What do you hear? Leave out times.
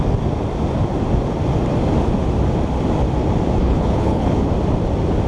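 Heavy wind rush on the camera microphone at riding speed, over the steady running of a Honda CB1300's inline-four engine.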